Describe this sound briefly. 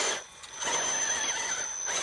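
Electric motor and gear drive of a radio-controlled rock crawler whining at a high pitch. The pitch rises in short glides each time the throttle is pulled. Loud bursts come from the tyres spinning and scrabbling in loose dirt.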